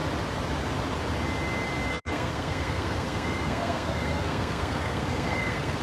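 Steady low noise of an underground car park with a vehicle running, plus a faint thin high whine from about a second in. The sound cuts out for an instant about two seconds in.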